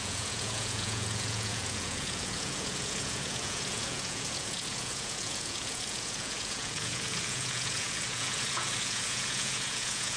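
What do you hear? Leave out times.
Tilapia and eggplant frying in oil in a pan: a steady sizzling hiss, with a low rumble underneath.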